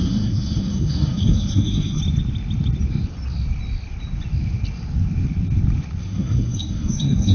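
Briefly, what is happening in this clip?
Wind buffeting the chest-mounted camera's microphone in an uneven low rumble, with songbirds chirping.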